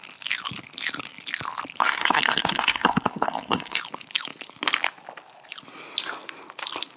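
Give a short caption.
Close-miked ASMR mouth sounds: wet tongue and lip clicks in irregular runs.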